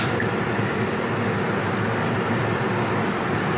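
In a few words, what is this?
freeze spray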